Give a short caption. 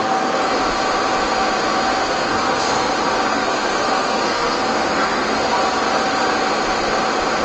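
Fire engines' diesel engines and pumps running steadily to feed the hoses: a loud, even drone with a constant hum.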